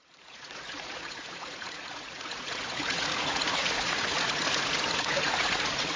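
Water pouring and trickling. It fades in from silence, grows louder about two and a half seconds in and eases off near the end.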